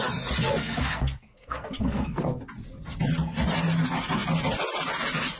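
Scrubbing brush rubbing back and forth over the wet aluminium floor of a small boat compartment, in uneven strokes with short pauses, stopping near the end.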